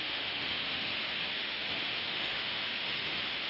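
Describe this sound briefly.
Floodwater released from the Belesar dam's spillway plunging into the river gorge in a huge spray plume: a loud, steady rushing roar of falling water that does not let up.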